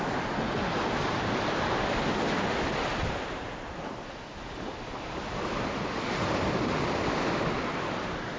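Small surf breaking and washing up a sand beach, swelling about one and a half seconds in and again about six and a half seconds in.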